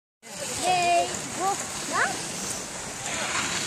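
Short, high-pitched children's calls and voices, some rising in pitch, over a steady hiss.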